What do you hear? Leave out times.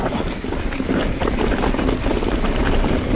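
Mountain bike riding fast down a forest dirt singletrack: a steady tyre-rolling hum over a low rumble, broken by frequent knocks and rattles from the bike hitting roots and bumps.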